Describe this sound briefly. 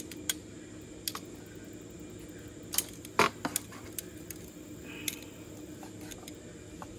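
Sporadic light clicks and clinks of metal utensils handled over a plate of grilled steak before carving, over a faint steady hum.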